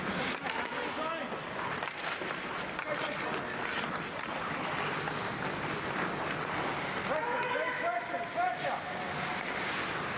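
Ice hockey play: skate blades scraping the ice and sharp clacks of sticks and puck, with voices shouting calls from about three quarters of the way through.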